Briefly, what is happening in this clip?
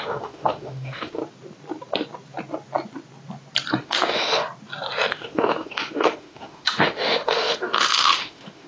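A person chewing a handful of silkworm pupae and rice, with irregular crunches through the mouthful.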